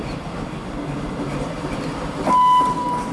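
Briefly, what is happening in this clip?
ChME3 diesel shunting locomotive approaching with a passenger train.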